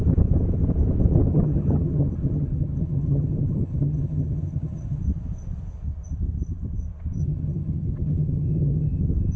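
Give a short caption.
Steady low rumble of a car driving, heard from inside the car, with faint high-pitched insect chirping repeating evenly over it.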